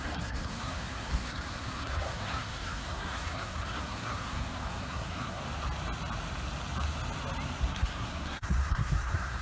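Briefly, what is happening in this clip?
Park ambience beside a duck pond.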